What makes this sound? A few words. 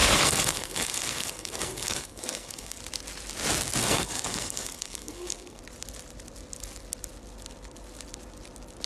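rustling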